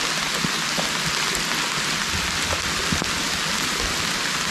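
Light rain pattering, a steady hiss scattered with small drop ticks and one sharper tap nearly three seconds in.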